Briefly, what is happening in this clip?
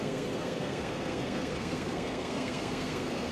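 A long electric-hauled container freight train, headed by an EH500 electric locomotive, passing close by at speed: loud, steady noise of steel wheels running on the rails as the container wagons go by.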